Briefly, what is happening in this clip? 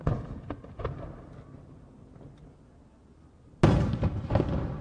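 Aerial firework shells bursting.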